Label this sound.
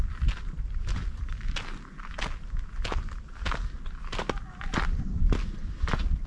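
footsteps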